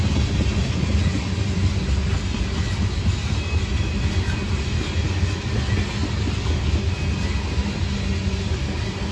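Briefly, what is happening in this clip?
Railroad tank cars of a freight train rolling past on steel rails: a steady, low rumble of wheels and trucks with a light clatter over the rails.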